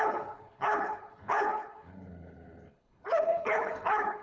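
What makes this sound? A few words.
dog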